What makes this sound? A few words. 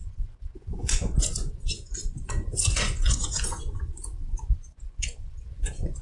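cable handling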